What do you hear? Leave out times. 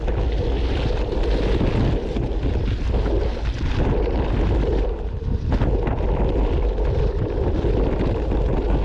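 Mountain bike descending fast over a rocky, muddy trail: loud wind rush on the camera microphone, tyres rolling over stones, and the frame and parts rattling with many short knocks over bumps.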